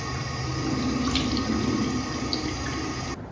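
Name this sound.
water tap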